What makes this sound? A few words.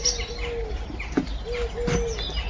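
bird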